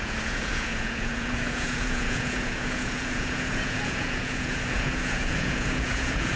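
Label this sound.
water spray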